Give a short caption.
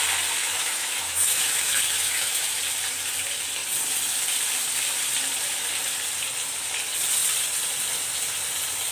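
Paneer cubes sizzling in hot oil in a kadai, the hiss surging each time more pieces are dropped in.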